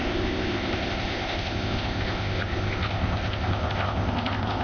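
Kubota KX121-2 mini excavator's diesel engine running steadily as the machine turns on its tracks over gravel, with a few short clicks and clanks from the undercarriage in the middle.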